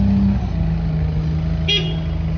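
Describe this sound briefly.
Backhoe loader's diesel engine running, its pitch stepping up and down.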